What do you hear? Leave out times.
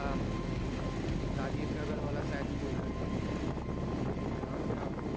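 Bajaj Pulsar 220's single-cylinder engine running at road speed under steady wind rush on the microphone.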